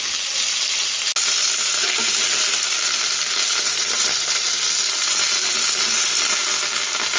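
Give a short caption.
Marinated chicken thighs sizzling loudly on a hot cast-iron grill pan, a dense steady hiss of fat and juices frying.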